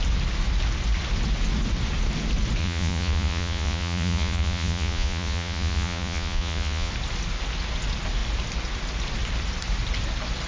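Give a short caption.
Steady rain falling during a thunderstorm.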